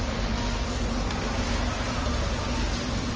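Steady low rumble of running machinery with a constant hum, unbroken throughout.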